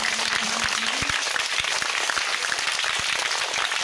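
A crowd of schoolchildren clapping their hands in steady, dense applause.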